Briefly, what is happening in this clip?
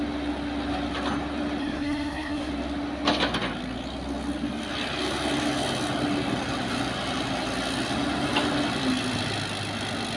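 Caterpillar crawler excavator's diesel engine working under load, its pitch rising and falling as the hydraulics dig and swing.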